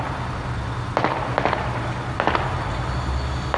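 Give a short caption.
Distant fireworks going off: sharp bangs and pops at irregular intervals, about ten in all.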